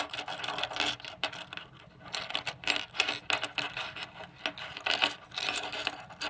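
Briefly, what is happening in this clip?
Metal keys on a steel split ring jingling and clinking, with many irregular small clicks as the ring is worked around onto a small circuit board.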